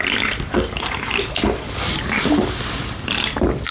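Someone gulping milk from a can: irregular swallowing and breathing sounds with small wet clicks, and a short, louder burst of noise near the end.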